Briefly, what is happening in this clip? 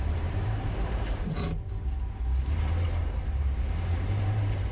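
Jeep Gladiator Rubicon's V6 engine running under load at crawling speed with front and rear lockers engaged, its mud-packed tires spinning on the rock ledge without getting the truck over.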